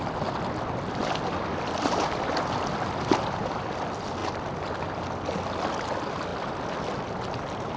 Ptasi Raj, Gdańsk, Poland - Grobla
Grobla rec. by Rafał Kołacki